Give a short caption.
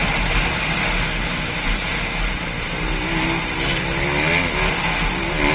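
Honda CRF150R's single-cylinder four-stroke engine at race pace, revving up and dropping back again and again as the rider accelerates, shifts and eases off the throttle, with a few momentary breaks in the engine note.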